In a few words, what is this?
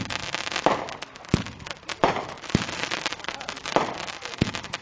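fireworks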